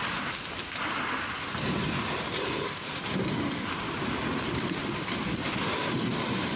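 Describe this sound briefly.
A burning farm building being hosed down: fire hose streams spray onto the burning debris, giving a steady rushing, spattering hiss.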